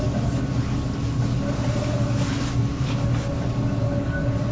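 Tram running along its line: a steady low hum of motors and running gear with a faint higher whine that comes and goes.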